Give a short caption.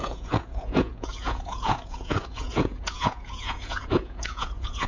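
Packed white shaved ice being bitten and chewed.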